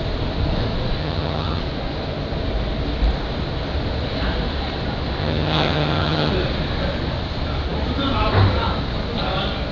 Small village, Sound of the waves, Next to a small restaurant